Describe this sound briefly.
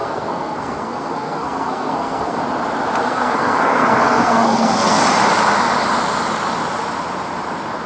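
Road traffic.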